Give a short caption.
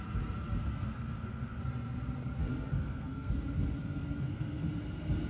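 Odakyu MSE 60000 series Romancecar electric train gathering speed past a station platform: the rumble of its wheels on the rails with a motor whine that slowly rises in pitch.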